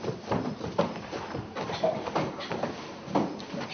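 Irregular footsteps and knocks on hollow wooden floorboards, several uneven thuds a second.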